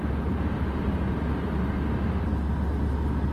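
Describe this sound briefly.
Steady rumble and hiss of a jet airliner's cabin at cruise, heaviest at the low end.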